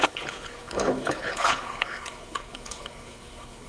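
Scattered sharp clicks and knocks from a crossbow being handled and worked on, echoing off bare walls.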